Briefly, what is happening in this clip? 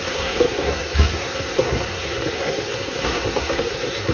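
Tap water running in a steady stream into a plastic bowl of water in a stainless steel sink, filling it for a baking-soda soak of leafy greens.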